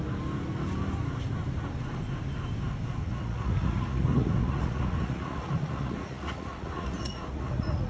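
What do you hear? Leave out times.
Background chatter of voices over a steady low rumble of vehicle engines running.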